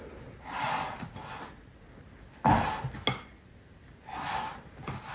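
Spatula folding chocolate mousse in a glass bowl: faint soft swishes, with one sharp knock of the spatula against the glass about two and a half seconds in and a small click just after.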